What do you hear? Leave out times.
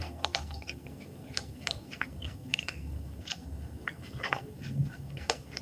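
Cats crunching dry kibble from a shared plate: faint, irregular crunches and clicks of chewing.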